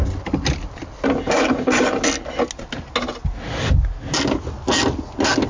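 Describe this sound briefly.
Hand tools clicking and clinking against the battery terminal clamps and hold-down in a car's boot as a 12 V AGM battery is disconnected for removal.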